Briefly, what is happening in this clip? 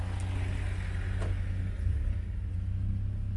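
A car driving.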